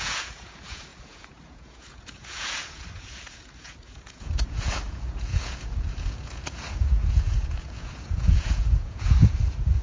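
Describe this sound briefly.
Wind rumbling on the microphone in uneven gusts, with scattered crisp rustles of dry leaves and snips as old strawberry leaves are cut off with hand shears.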